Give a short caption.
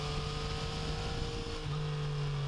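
Yamaha Tracer 900's three-cylinder engine heard on board while riding, its note rising under acceleration and falling repeatedly, with quick pitch drops at gear changes and when the throttle is closed. A steady rush of wind and road noise runs underneath.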